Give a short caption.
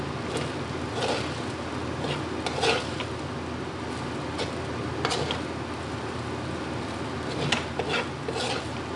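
A spatula scraping and knocking against a metal wok at irregular intervals as fried rice is stir-fried, over a steady frying hiss.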